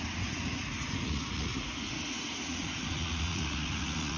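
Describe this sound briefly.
Airbus EC120B Colibri's Turbomeca Arrius 2F turboshaft starting up.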